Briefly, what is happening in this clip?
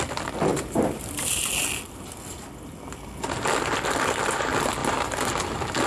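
Dry fideo noodles being crumbled by hand, crinkling and crunching in irregular bursts.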